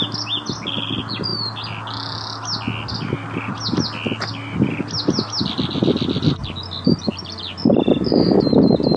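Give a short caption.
Eurasian skylark singing in flight: a long, unbroken stream of fast, varied high chirps and trills.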